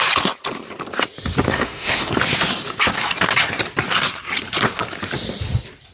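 Plastic packaging and bubble wrap rustling and crinkling as they are handled, with irregular clicks and crackles. It stops about five and a half seconds in.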